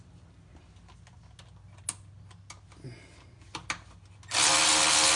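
A few light clicks and taps, then about four and a half seconds in a cordless power driver starts and runs steadily at speed, backing a transmission pan bolt out.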